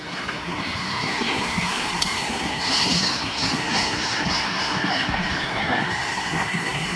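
Rushing river water: a steady, even noise that swells about half a second in and then holds.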